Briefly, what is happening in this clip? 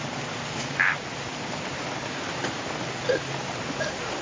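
A steady hiss of noise.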